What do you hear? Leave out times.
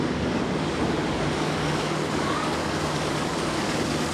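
Street traffic noise.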